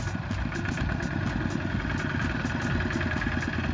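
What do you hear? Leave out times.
Single-cylinder diesel engine of a Kubota ZT120 two-wheel walking tractor running steadily with a rapid, even beat while it pulls a loaded trailer.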